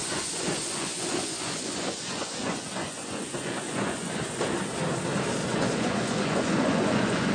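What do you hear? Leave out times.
Ol12-7 steam locomotive approaching with a train of carriages, its exhaust beating in a quick, even rhythm that grows steadily louder.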